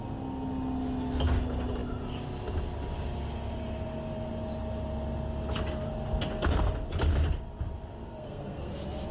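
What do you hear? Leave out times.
Onboard sound of a MAN Lion's City G articulated CNG bus with a Voith automatic gearbox. The engine and gearbox whine falls as the bus slows.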